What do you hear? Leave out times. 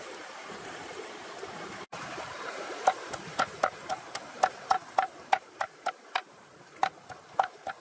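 Cleaver chopping on a round wooden chopping board, mincing meat and chilies.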